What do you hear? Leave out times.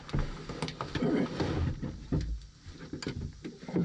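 Irregular knocks, scrapes and clothing rustle of a person shifting about and clambering out of a fiberglass boat hull.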